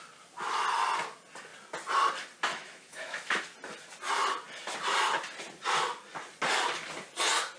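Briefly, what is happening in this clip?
A man breathing hard.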